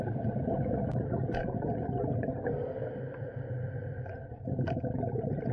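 Muffled underwater noise picked up through a camera housing on a night dive: a low, rough rumble with a few sharp clicks. It dips briefly about three and a half seconds in, then comes back.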